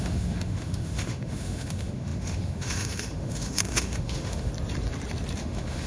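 Dry leaf litter and twigs rustling and crackling under gloved hands and a knife as a wild mushroom is cut from the forest floor, with a couple of sharper snaps near the middle.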